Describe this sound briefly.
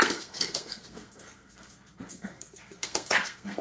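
A puppy and a big poodle playing, with repeated short barks and yips mixed with scattered sharp clicks.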